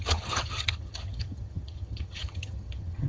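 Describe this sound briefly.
Firewood logs being handled and stacked against one another.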